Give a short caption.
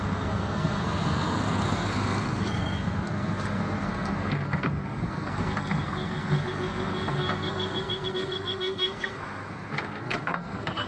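JCB backhoe loader's diesel engine running steadily as it works.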